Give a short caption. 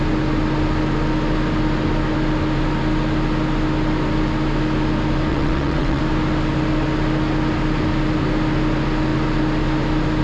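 Freshly rebuilt Cummins ISL9 six-cylinder diesel running at a steady speed, heard from inside the truck's cab. The pitch and level hold even throughout, with no change in engine speed.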